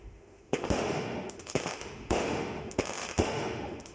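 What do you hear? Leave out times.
'Tornado' fireworks battery firing aerial shots in quick succession.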